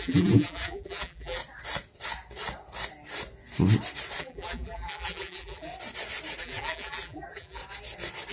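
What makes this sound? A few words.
nail file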